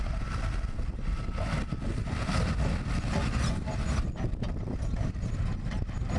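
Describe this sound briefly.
Fendt 926 tractor running steadily as it pulls a Bergmann manure spreader across the field.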